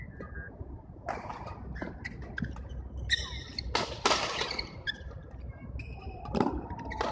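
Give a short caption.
Badminton play.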